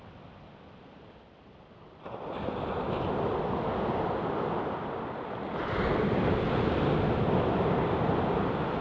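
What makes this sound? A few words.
rushing noise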